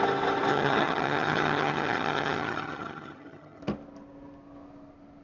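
An 18 mm four-flute HSS end mill on a conventional milling machine plunge-cutting into ST 41 steel: a loud cutting noise over a steady machine whine, which dies away about two and a half seconds in. A single click comes near three and a half seconds in, then the spindle runs on with a low steady hum.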